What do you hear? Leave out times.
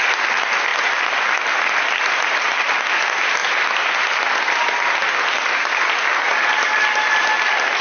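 Audience applauding steadily: a dense, even patter of hand clapping.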